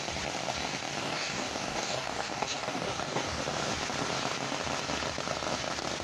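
A long string of firecrackers going off in a rapid, continuous crackle of pops, stopping near the end.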